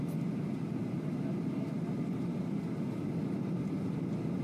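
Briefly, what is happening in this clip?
Steady cabin noise inside a Boeing 737-900 on approach with flaps extended: the deep, even rumble of its CFM56-7B engines and the airflow, heard from a window seat over the wing.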